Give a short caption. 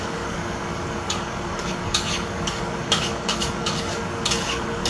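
Metal spatula clinking and scraping against a metal wok as stir-fried vegetables are stirred, in irregular taps.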